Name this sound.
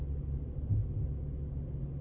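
car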